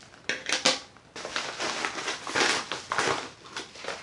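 Yellow padded paper mailer being opened and handled: a few sharp crackles a little over half a second in, then several bursts of crinkling and rustling paper.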